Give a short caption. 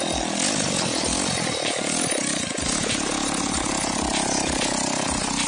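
Engine of a homemade mini quad ATV running steadily as it is ridden around, with irregular low thumps underneath.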